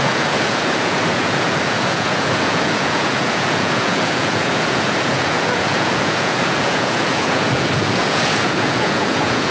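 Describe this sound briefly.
Steady rush of a jungle waterfall and its cascading pools, an even hiss of falling water.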